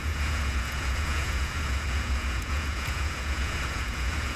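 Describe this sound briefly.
A car driving at highway speed: steady road noise and wind buffeting the microphone, a deep rumble with a hiss above it.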